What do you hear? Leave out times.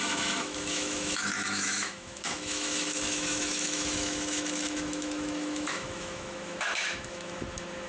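Microwave oven running at several times its rated power, with a steady electrical hum, while a circuit board burns inside with crackling, snapping and hissing.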